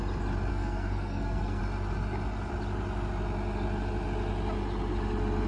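Caterpillar compact track loader's diesel engine idling steadily.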